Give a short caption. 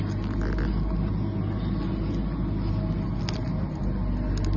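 A steady low hum throughout.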